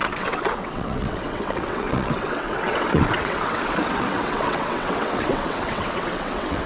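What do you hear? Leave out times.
Rushing river water around a kayak in fast current.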